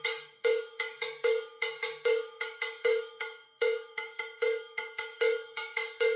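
Handcrafted chrome steel bongo bell, mid pitch, struck with a stick in a steady rhythm of about three to four strokes a second. Each stroke rings with a clear metallic tone, some strokes loud and others lighter.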